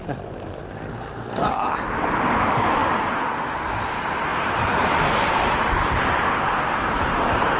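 Hard inline-skate wheels rolling over rough pavement: a sharp knock about one and a half seconds in, then a steady rushing rolling noise.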